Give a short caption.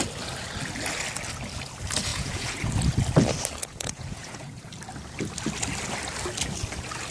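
Water lapping and splashing against the hull of a Hobie Outback pedal kayak under way, with wind buffeting the microphone.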